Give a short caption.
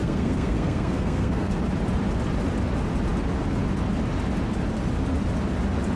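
Freight train cars rolling past: a steady low rumble of wheels on rail with a hiss over it.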